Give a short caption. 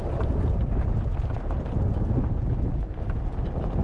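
Wind buffeting the microphone over the steady rumble of a slow-moving vehicle on pavement, with a few brief knocks.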